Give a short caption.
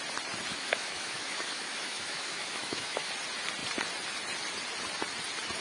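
Rain falling steadily: an even hiss with scattered sharp ticks of drops striking close by, a few of them louder.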